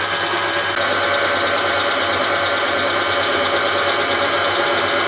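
KitchenAid Classic stand mixer running steadily, its motor whining as the beater turns flour and fat into dough in the steel bowl; it gets a little louder about half a second in.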